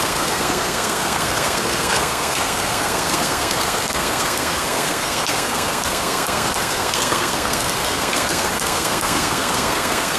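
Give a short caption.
Steady rain falling: an even hiss with scattered sharper ticks of single drops.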